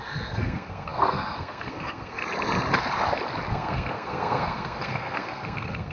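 Wind buffeting the microphone in uneven gusts, over the wash of choppy sea waves.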